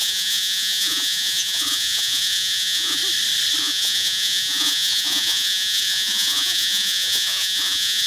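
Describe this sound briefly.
Steady, high-pitched insect chorus droning without a break.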